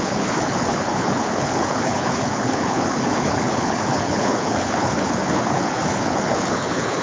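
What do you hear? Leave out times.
Turbulent muddy water pouring through a dam's open sluice gates and churning downstream: a loud, steady rush of white water.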